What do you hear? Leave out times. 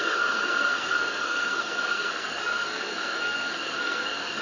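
Dell PowerEdge R740 server's cooling fans running flat out.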